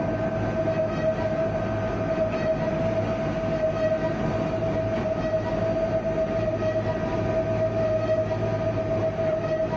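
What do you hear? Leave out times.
WNFS-40B stainless-steel spice grinder running at full speed while grinding star anise, a loud, steady whine over a rough grinding noise.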